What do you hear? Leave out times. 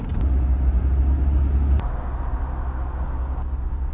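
Road noise inside a moving taxi's cabin.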